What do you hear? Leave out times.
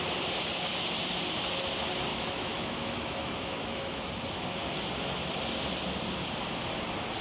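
Downtown street traffic.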